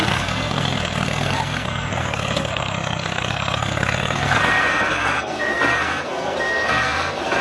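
Tractor engine sound running steadily, with a whine that glides down and stops right at the start. From about four and a half seconds in, a vehicle reversing alarm beeps about once a second, four times.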